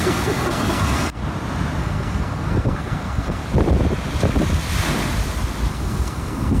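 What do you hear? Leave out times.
Rough sea: large waves crashing against a sea wall and throwing spray across a promenade, with wind buffeting the microphone.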